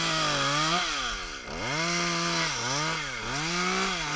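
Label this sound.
chainsaw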